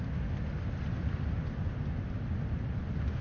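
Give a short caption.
Steady wind blowing across the dunes, with a low rumble where it buffets the microphone, and the wash of distant surf underneath.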